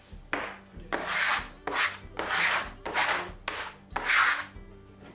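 About six quick rubbing and scraping strokes across a flour-dusted kitchen countertop, as excess flour and dough are worked and cleared off the surface.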